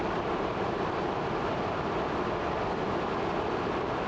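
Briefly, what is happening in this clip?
Flash-flooded Taughannock Creek rushing over a low rock ledge and through rapids: a steady, loud rush of water.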